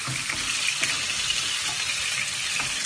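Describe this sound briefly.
Crumbled sausage sizzling in oil in a frying pan, stirred with a wooden spoon that scrapes and taps the pan in scattered light clicks over a steady hiss.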